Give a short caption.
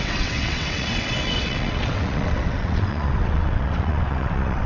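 Low rumble of street traffic.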